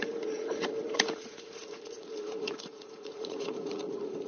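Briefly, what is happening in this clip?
Feathers being hand-plucked from a scalded rooster: wet feathers pulled and rubbed off in a scatter of small clicks and ticks.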